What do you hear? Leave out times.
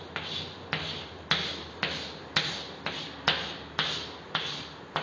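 Chalk on a chalkboard drawing a run of short diagonal hatch lines.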